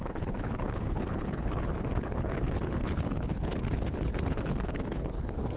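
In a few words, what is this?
vehicle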